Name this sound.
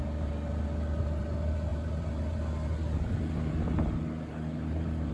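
vehicle engine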